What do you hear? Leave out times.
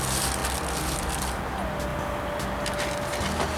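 Small rustles and clicks of hands handling seedlings and a plastic bag while planting them into a plastic pot, over steady background noise.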